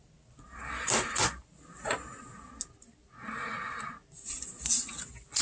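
Short scratchy strokes and light clicks of a hobby knife cutting a decal sheet on a cutting mat, and of small tools being put down and picked up, with two sharper clicks about a second in.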